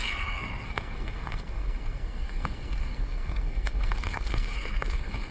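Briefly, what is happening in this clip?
Water sloshing and splashing around a plastic sit-on-top kayak, with scattered drips and a low wind rumble on the microphone.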